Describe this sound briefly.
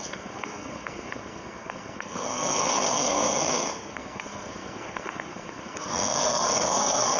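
A man snoring in his sleep with his mouth open.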